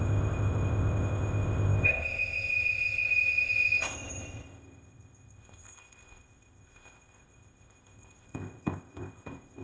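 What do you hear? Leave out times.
Microwave oven.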